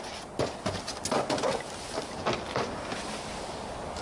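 Footsteps on a paved driveway: a quick, uneven run of scuffs and taps in the first three seconds, then only steady outdoor background.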